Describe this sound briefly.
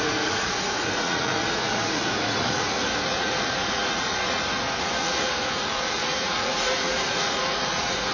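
Steady electrical hum with a hiss, unchanging throughout.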